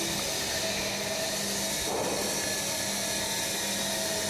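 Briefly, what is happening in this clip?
A steady droning hum.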